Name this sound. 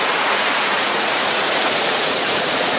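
ocean surf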